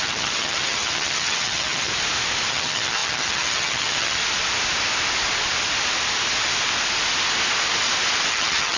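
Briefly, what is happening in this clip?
Heavy thunderstorm downpour: a steady, dense hiss of rain.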